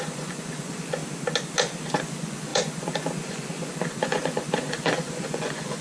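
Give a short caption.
Irregular small clicks and taps of a small screwdriver and plastic parts as the battery-compartment cover of an automatic playing card shuffler is unscrewed and AA batteries are handled.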